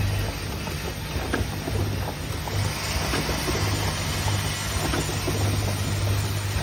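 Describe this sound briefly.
Automatic hydraulic hinge assembly machines running.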